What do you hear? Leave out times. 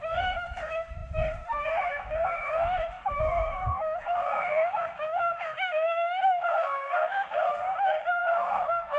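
A pack of beagles baying together on a rabbit's track, many voices overlapping in a near-continuous chorus with only brief lulls.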